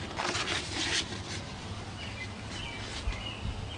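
Stiff poster paper rustling a couple of times as it is handled in the first second or so, then a quiet outdoor background with a few faint bird chirps.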